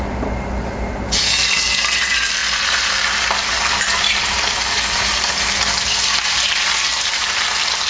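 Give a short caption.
Grouper fillets searing in hot oil in a stainless steel frying pan.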